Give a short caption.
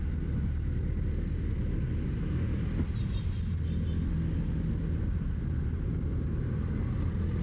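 Busy road traffic heard from a moving bicycle: car and motorcycle engines running close alongside, over a steady low rumble.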